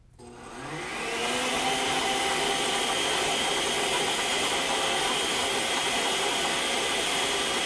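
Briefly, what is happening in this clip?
Oster blender motor running at full speed, grinding clumps of scrap scenery foam into fine ground-foam powder.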